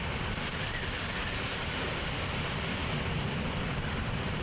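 Strong wind and rain from a tornado-producing storm buffeting a vehicle, heard from inside the car as a steady noise over a deep rumble.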